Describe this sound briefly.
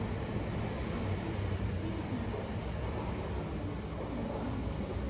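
Metro train moving along an underground platform: a loud, steady rumble of steel wheels on rail with a faint electric motor whine.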